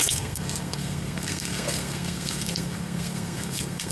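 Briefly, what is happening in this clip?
Bare hands slapping, pressing and smearing wet mortar, making quick wet slaps and scrapes.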